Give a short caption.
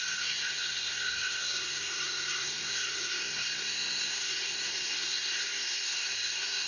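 Short irregular knocks and a few pitched calls.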